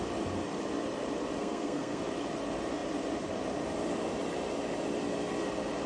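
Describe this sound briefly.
A small 12 V DC motor turning a fan inside a cardboard-box eco cooler, running with a steady whir as air blows out through the plastic bottle necks.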